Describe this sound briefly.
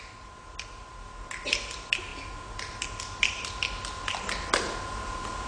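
A solo dancer's sharp, irregular hand claps and snaps, with a few heavier strikes that are likely his feet hitting the stage floor. A steady faint high-pitched hum runs under them.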